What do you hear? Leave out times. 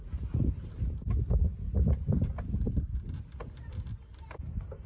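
Plastic interior door panel of a 1995–98 Chevy pickup being hung back on the door and pressed into place: a series of irregular clicks, knocks and rubbing of plastic against the door.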